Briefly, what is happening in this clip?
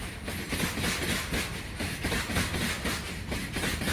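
Wheels of a freight train's BTFLN tank wagons clattering over rail joints in a steady clickety-clack as the train climbs a gradient.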